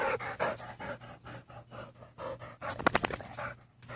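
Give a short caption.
Rottweilers panting in short, uneven bursts.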